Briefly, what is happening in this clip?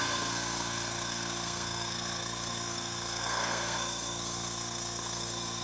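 Small airbrush compressor running with a steady hum.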